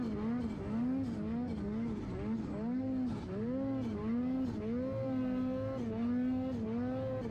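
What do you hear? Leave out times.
Ski-Doo turbo snowmobile engine running hard through deep powder, its revs rising and falling over and over as the throttle is worked.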